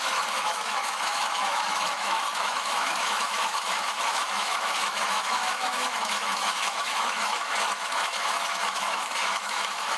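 Concert audience clapping: a dense, steady crackle of many hands.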